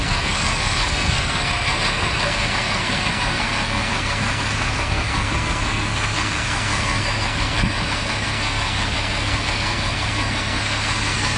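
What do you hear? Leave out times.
Diesel engine of a Link-Belt tracked excavator idling steadily, with a few brief knocks.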